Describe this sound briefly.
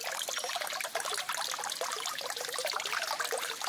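Water trickling and splashing steadily as it pours from bamboo pipes onto small turning bamboo water wheels and falls into a shallow pool.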